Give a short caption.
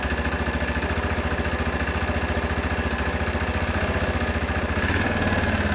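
Bashan 250 ATV engine running steadily at idle.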